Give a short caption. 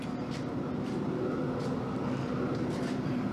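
Steady low hum of a running pellet smoker's fan.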